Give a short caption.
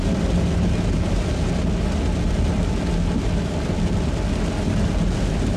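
Heavy rain beating steadily on a moving car's roof and windscreen, heard from inside the cabin, mixed with tyre and road noise.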